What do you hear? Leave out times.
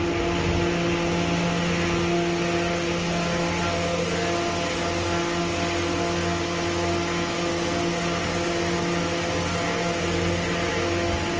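Five-layer corrugated cardboard production line running: a steady machine drone with several held hum tones over a constant hiss.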